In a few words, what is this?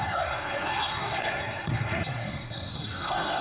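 basketball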